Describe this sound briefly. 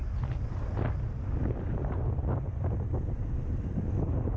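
Wind buffeting an action camera's microphone on a downhill mountain bike at speed, over a steady low rumble of tyres on dirt, with frequent sharp clatters and knocks from the bike rattling over bumps.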